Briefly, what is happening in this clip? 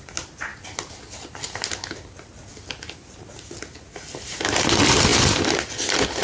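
Clear polythene bag holding plastic model-kit sprues crinkling as it is handled.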